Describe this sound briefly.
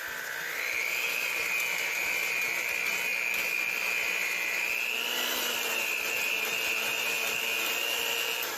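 Cuisinart electric hand mixer running with its beaters in a stainless steel bowl, beating cream cheese and sugar smooth.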